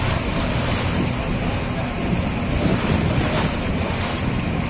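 Wind buffeting the microphone over the rush of choppy river water from a moving boat, with a low steady drone underneath.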